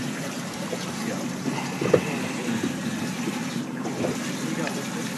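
Steady, quiet noise of water lapping against a small boat's hull, with a few faint clicks.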